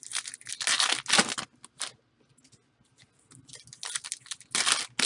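Foil trading-card pack wrappers being torn open and crinkled in two bursts of a second or so each, with light clicks of handled cards between them.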